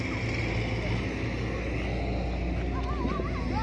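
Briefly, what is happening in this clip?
Excavator's diesel engine running steadily.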